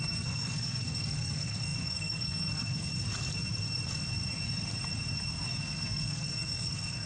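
Insects droning in one steady high-pitched tone over a low rumble, with a few faint clicks.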